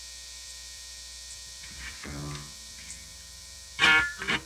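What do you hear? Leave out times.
Steady electrical hum from an amplified electric guitar rig.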